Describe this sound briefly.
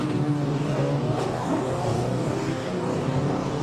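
Several banger-racing cars' engines running and revving together, loud and continuous, with pitches rising and falling as the cars jostle in a pile-up.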